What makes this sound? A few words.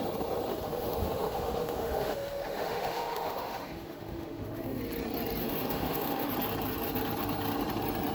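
golf cart transaxle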